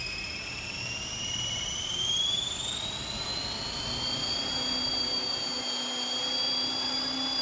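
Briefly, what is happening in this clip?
450-size flybarless RC helicopter's 4000 kV brushless motor and rotors spooling up.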